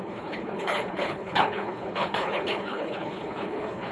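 A few light knocks and clicks of handling as the Unitra T7010 tuner's detached front panel is moved and set down on a wooden workbench, bunched about one to three seconds in.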